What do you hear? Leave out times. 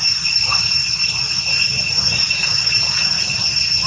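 Insects droning steadily in a constant high-pitched whine that holds unchanged throughout.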